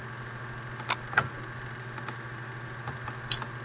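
A few faint clicks from operating a computer's mouse and keyboard, the two loudest a moment apart just past a second in, then scattered lighter ticks, over a steady low hum.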